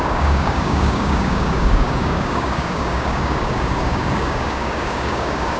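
Steady rushing of a rocky mountain river's flowing water.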